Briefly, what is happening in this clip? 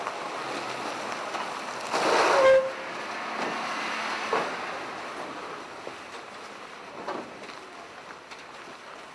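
Military truck engine running and driving past.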